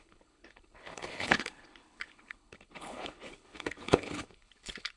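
A taped cardboard box being opened by hand: irregular rustling, scraping and crinkling of cardboard and packing material, with a sharp click about four seconds in.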